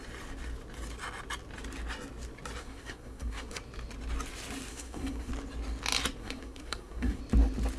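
Hands packing an enamel pin and its card backing into a small box: light scratching and scraping of card and plastic, with a few short crisp rustles, the clearest about six and seven seconds in.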